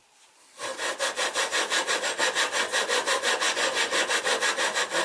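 Steel scope-ring lapping bar rasping back and forth through the rifle's scope rings in abrasive lapping compound, at a quick even pace of about six strokes a second. It starts about a second in and stops near the end. The compound is grinding the rings' inner surfaces into alignment with each other.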